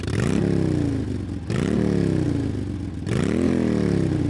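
A motorcycle engine revved three times, each rev climbing quickly in pitch and then sliding back down as the throttle is let off.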